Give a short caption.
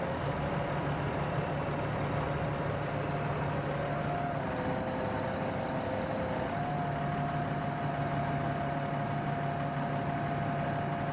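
Farm tractor diesel engines running steadily as a front loader handles a heavy oak log.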